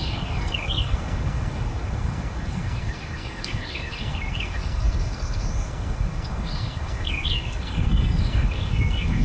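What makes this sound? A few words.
air rifle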